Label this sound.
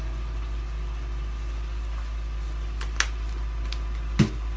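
smoke detector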